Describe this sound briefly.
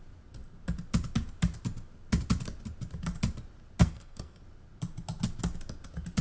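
Typing on a computer keyboard.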